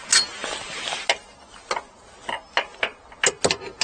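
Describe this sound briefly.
Irregular clicks, knocks and rustling of objects being handled and shifted as a gloved hand rummages among hoses, rope and metal parts in a cluttered compartment.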